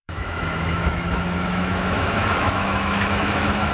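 Old Basel BVB electric tram running, heard from on board: a steady rumble of wheels on rails with a low motor hum that steps up in pitch about two seconds in as it gathers speed. The sound cuts out briefly at the very start.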